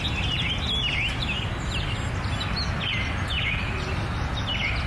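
Small birds chirping, short calls falling in pitch repeated every second or so, over a low steady rumble.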